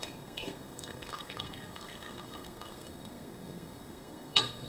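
Water dripping and trickling back into a stainless saucepan as boiled chiles and onion are lifted out with a spoon. About four and a half seconds in, the spoon strikes the pan with a single sharp metal clink.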